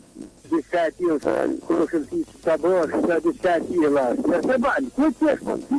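A person talking without a break, a quieter moment in the first half-second, then continuous speech.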